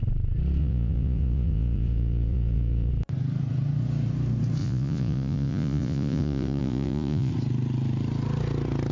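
TVS Raider 125's single-cylinder four-stroke engine running steadily at low speed while the bike rides a rough, rocky dirt track. The sound breaks off for an instant about three seconds in, then an engine continues at a similar steady pace.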